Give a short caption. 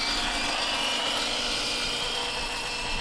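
Electric drivetrain of a Traxxas TRX-4 Sport RC crawler, a HobbyWing XeRun sensored brushless motor and gearbox, whining as it drives, the pitch rising and falling with the throttle. A low rumble runs underneath.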